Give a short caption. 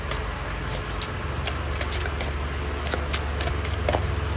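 A deck of oracle cards being shuffled by hand, giving irregular light clicks and snaps of card edges. A steady low hum runs underneath.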